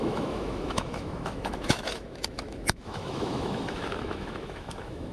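Sea waves washing along a rocky shore with wind on the microphone, broken by a handful of sharp clicks between about one and three seconds in.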